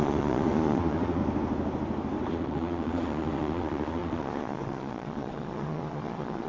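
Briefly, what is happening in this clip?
Boat engines running as boats pass through the inlet, with water rushing along the hull and wake. Early on it is the inboard engine of a cabin fishing boat.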